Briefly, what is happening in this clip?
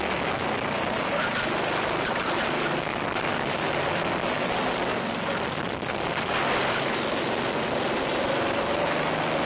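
Racing kart engine recorded by an onboard camera, its pitch rising and falling with the throttle through corners and straights, under a constant rush of wind noise on the microphone.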